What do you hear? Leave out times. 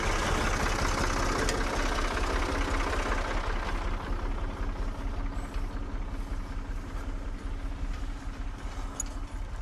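Diesel engine of a 1975 Ford 550 tractor-loader-backhoe running steadily while the machine works, with two brief breaks.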